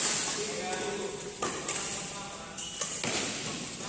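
Badminton rackets hitting a shuttlecock during a doubles rally: several sharp hits about a second apart, the loudest near the end.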